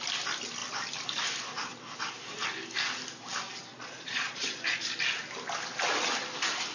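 Water splashing and sloshing in a dog hydrotherapy pool as a dog paddles, in short irregular splashes throughout, with the dog panting.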